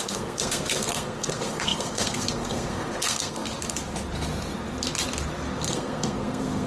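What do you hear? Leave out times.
Close-up eating sounds from a soft nougat bar in a foil wrapper.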